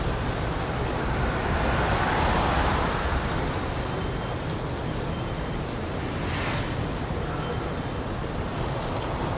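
Steady city street traffic: a low rumble of passing vehicles, swelling briefly about one and a half to two and a half seconds in, with a short hiss about six and a half seconds in.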